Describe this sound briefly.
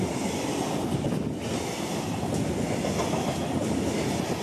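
Freight train hauled by an SNCB class 13 electric locomotive passing close by, its flat wagons loaded with steel beams rumbling and clattering steadily over the rails.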